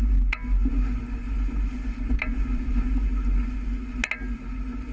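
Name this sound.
sailboat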